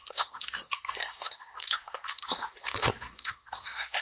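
A cow chewing and cropping grass close to the microphone: faint, irregular crunching and crackling.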